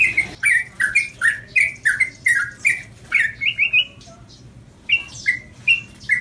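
Caged sooty-headed bulbul (trucukan) calling: a quick run of short chirping notes that sweep up or down in pitch, about three a second. It breaks off for about a second a little past the middle, then starts again.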